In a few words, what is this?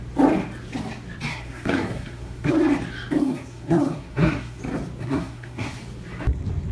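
cat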